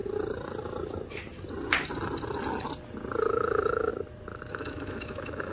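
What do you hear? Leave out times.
Domestic cat purring close to the microphone, fairly loud.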